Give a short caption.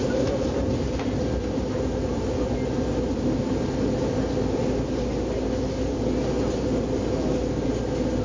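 Steady running noise of a passenger train heard from inside the carriage while it travels at speed, a constant rumble and hum with a few faint ticks.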